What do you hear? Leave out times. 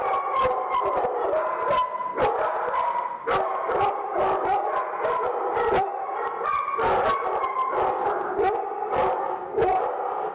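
Several dogs barking, yipping and howling at once, a continuous din of overlapping dog voices punctuated by many sharp barks.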